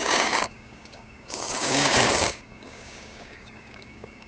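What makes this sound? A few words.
noodle slurping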